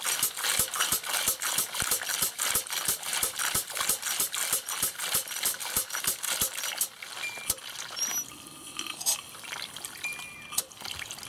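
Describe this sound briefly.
Model steam-driven water pump running, its mechanism clicking rapidly and evenly while water splashes from its outlet hose into a plastic tub.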